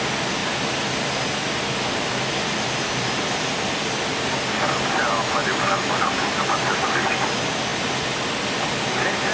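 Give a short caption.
Steady rushing noise inside an Airbus A319 cockpit on approach, from air streaming over the nose and the jet engines running.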